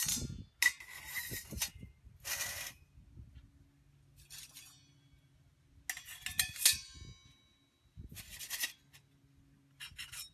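Stainless steel parts of an Ohuhu wood-burning camping stove clinking and scraping as they are fitted and stacked together. About half a dozen separate knocks and scrapes, some with a short metallic ring.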